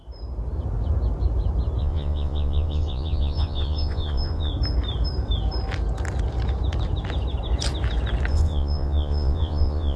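Small songbirds singing: quick series of short, high, downslurred notes that speed up into fast trills, with a second bird's higher notes in between, over a faint low steady rumble. A few faint clicks come about five and a half to seven and a half seconds in.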